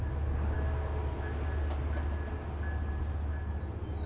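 Metrolink bilevel passenger train rolling past the station platform, with a steady low drone throughout and a few thin high squeals in the second half.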